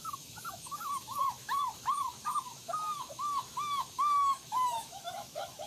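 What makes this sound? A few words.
puppy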